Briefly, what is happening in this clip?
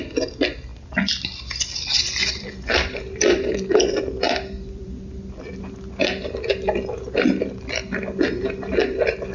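Close-miked eating sounds: a wrap of perilla leaf and pickled radish being put together by hand with saucy spicy stir-fried webfoot octopus, with many small wet clicks and light clinks against the dishes.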